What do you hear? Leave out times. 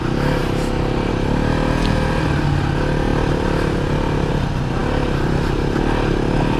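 Kawasaki KLR250 dual-sport motorcycle's single-cylinder four-stroke engine running under load on a dirt trail, its pitch shifting up and down with the throttle.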